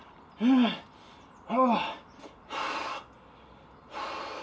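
A man breathing hard and deliberately while sitting in an ice bath, about one breath a second. Two of the breaths are voiced gasps or groans that rise and fall in pitch, and the others are forceful noisy blows through pursed lips. This is controlled breathing against the cold shock of the ice water.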